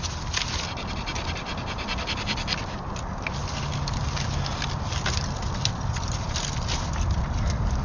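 A dog panting close by, with scattered sharp cracks and rustling of dry twigs and branches being handled.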